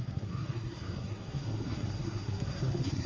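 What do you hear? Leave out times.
Steady low rumble of outdoor street noise, with engine or traffic sound and no speech.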